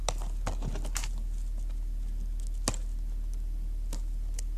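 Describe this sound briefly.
Scattered light clicks and taps from handling plastic DVD packaging.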